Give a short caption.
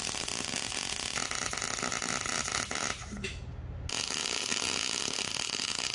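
MIG welder's arc crackling and sputtering as it lays two beads on steel brackets.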